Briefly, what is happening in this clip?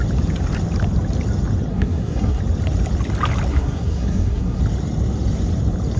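Steady low rumble of wind buffeting the microphone over open water, with no clear tone or rhythm.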